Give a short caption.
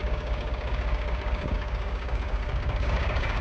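The three-cylinder diesel engine of a 1966 David Brown 880 Selectamatic tractor idling steadily.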